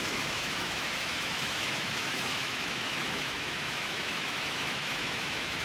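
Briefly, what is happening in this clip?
Model freight train's wagons rolling along the layout track: a steady, even rolling noise.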